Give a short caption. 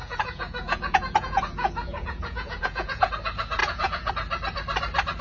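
Gamefowl roosters clucking in short, rapid calls, with rustling in the straw bedding.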